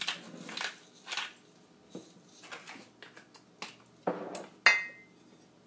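Hand pepper grinder being twisted over a pan, giving three rasping grinds in the first second and a half and fainter ones after. About four seconds in comes a thud, then a sharp clink with a brief ring, the loudest sound.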